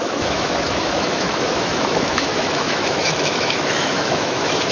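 Creek water running steadily over rocks.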